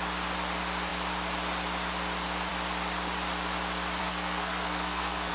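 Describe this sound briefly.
Steady electrical mains hum under an even hiss, with no distinct work sounds.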